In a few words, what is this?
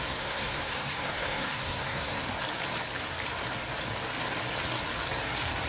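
frying onions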